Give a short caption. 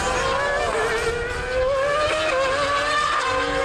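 Mercedes Formula One car's 2.4-litre V8 and a Yamaha R1M superbike accelerating hard from a standing start and racing on through the gears: the engine pitch climbs high and drops at each upshift, over and over.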